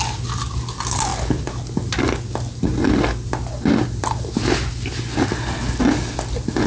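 A person biting into and chewing a crisp freeze-dried oyster: faint, irregular crunches scattered through the chewing.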